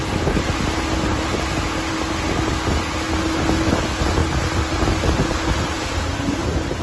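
V4 outboard motor pushing a small boat under way, a steady drone with wind buffeting the microphone and the wake rushing behind.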